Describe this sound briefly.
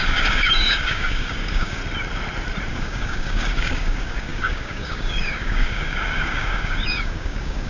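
A flock of gulls calling over one another in short, harsh, overlapping calls.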